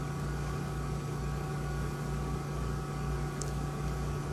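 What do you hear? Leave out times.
Steady electrical hum made of several steady tones.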